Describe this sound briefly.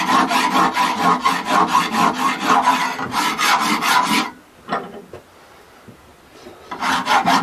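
Hand file rasping in quick, even back-and-forth strokes across a cast brass long-rifle butt plate held in a vise, filing out pits in the rough casting.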